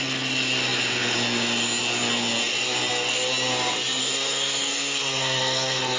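Angle grinder fitted with a new cut-off wheel cutting through 1¼-inch by 1/8-inch steel angle: a steady, loud grinding hiss over the motor's hum, which wavers slightly in pitch as the wheel is loaded in the cut.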